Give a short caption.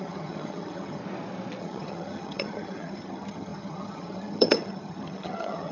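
Goose barnacle shells clicking and cracking as fingers pull a cluster apart.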